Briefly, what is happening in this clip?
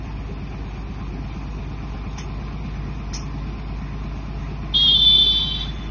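Truck-mounted mobile crane's diesel engine idling steadily.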